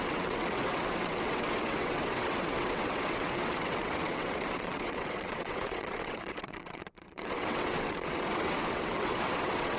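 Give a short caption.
PlasmaCar ride-on toy rolling on its plastic wheels over a hard court, a loud steady rolling noise carried straight into an action camera mounted on the car.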